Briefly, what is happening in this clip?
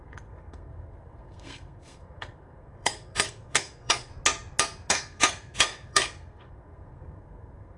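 Hammer striking a 7/8-inch socket held against a steel core (freeze) plug, driving it into the back of a small-block Chevy 350 engine block.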